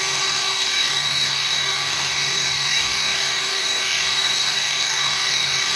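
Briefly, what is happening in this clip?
Corded electric drill running steadily as it bores a hole into a small octagonal wooden base, a steady whine throughout.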